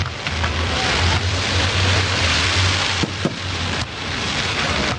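Fireworks going off: a dense, continuous crackling hiss from fountains and bursting shells, with two sharp bangs in quick succession a little over three seconds in.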